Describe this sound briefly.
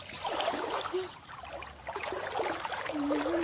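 Stream water sloshing and splashing around the legs of people wading waist-deep through it, with many small splashes.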